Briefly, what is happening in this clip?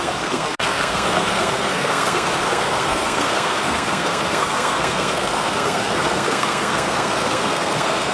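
Running water: a steady, even rush.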